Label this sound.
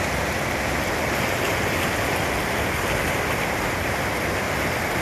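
river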